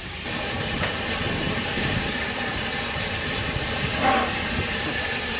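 Steam locomotive standing at the platform, hissing steam steadily from about half a second in, with a couple of brief knocks.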